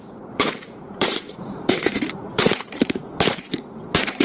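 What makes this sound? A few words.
impacts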